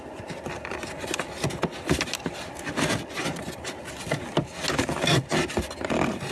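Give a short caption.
Irregular plastic clicks, knocks and scrapes as a cabin air filter is worked loose and slid out of its plastic housing behind a car's glove box.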